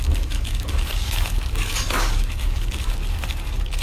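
Pen scratching across a shipping envelope in short irregular strokes as it writes, over a steady low rumble.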